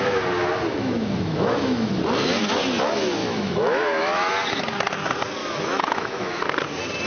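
Several motorcycles riding past one after another, their engines revving up and down in overlapping rising and falling pitches.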